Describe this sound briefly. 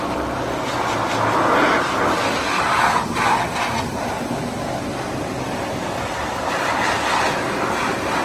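Pet grooming blower (hose-fed forced-air dryer) running, its air rushing out of the nozzle to dry a cat's damp fur. The hiss swells and eases as the nozzle is moved over the cat.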